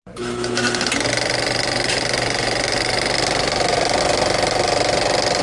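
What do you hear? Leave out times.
Film projector running.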